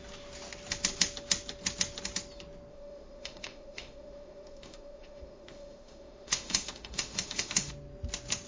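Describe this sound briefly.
Typewriter keys striking in quick bursts of typing separated by pauses.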